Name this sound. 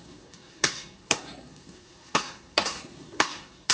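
forging hammer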